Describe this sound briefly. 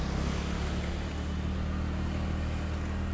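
TVS Ntorq 125 scooter's single-cylinder engine humming steadily as the scooter picks up speed, with wind rushing over the camera microphone.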